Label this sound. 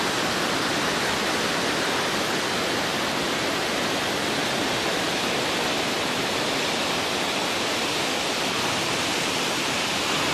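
ocean surf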